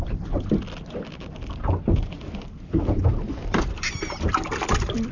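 A freshly caught yellowtail scad being handled and unhooked, with knocks and rustling. About four seconds in there is a brief wavering high squeak, which the angler calls the fish crying.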